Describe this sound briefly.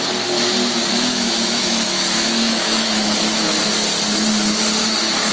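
John Deere Super Farm pulling tractor's turbocharged diesel engine running hard under load as it drags the weight sled, loud and steady with a high whine over the engine note.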